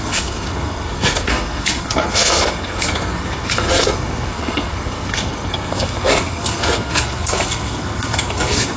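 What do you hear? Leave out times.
Close-up eating sounds: irregular wet lip smacks, sucking and chewing as braised fish is picked off the bones with chopsticks and eaten, over a steady low hum.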